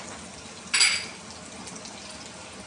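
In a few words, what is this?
frying oil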